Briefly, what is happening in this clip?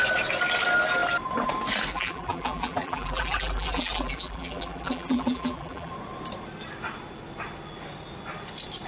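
Water pouring in a thick stream into a plastic basin of cut cassava, changing the soaking water, which is done every day of the three-day soak for making oyek.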